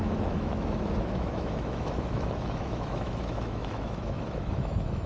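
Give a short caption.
Ford F-250 pickup driving on a dirt road: the engine runs steadily under a constant rush of wind and road noise on the roof-mounted camera.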